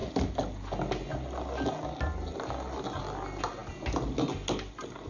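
Marbles rolling and clicking along a cardboard marble run while its small low-speed motor lift turns, with many sharp clicks at irregular spacing.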